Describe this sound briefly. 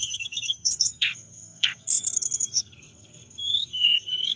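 Male hill blue flycatcher singing: a fast, varied run of high whistles, swooping notes and rapid rolling trills in long phrases broken by brief pauses.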